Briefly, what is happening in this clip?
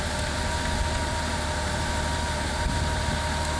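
Honda Gold Wing's flat-six engine running at low revs as the heavy touring bike creeps along, its low hum swelling slightly a few times. A thin whine wavers in pitch above it.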